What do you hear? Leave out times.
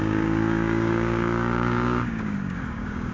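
RX9 50 cc motorcycle engine running under way, heard from the rider's seat.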